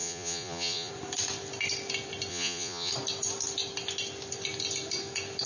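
A steady low hum with scattered light clicks and clinks, typical of a kitchen while cooking oil heats in a pan on a gas burner.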